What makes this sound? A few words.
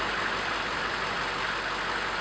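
vehicle engine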